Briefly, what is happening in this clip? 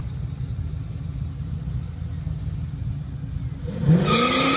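Car burnout: the engine rumbles at idle.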